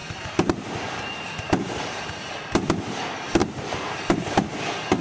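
Aerial firework shells bursting in a display: about ten sharp booms at irregular intervals, several in quick pairs, over a steady background hiss.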